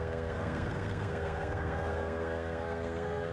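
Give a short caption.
Motorcycle engine running on the road.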